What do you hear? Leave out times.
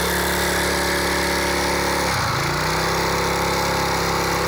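Small 6.5 hp outboard motor running steadily, driving the boat along.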